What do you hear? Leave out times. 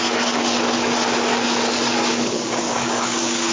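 Pet grooming dryer blowing air through its hose nozzle.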